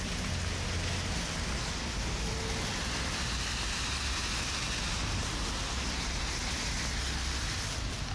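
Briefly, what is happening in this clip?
Wind noise buffeting an action camera's microphone, with street traffic behind it and a car passing now and then.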